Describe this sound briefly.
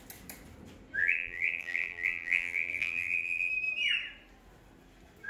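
Clear whistling.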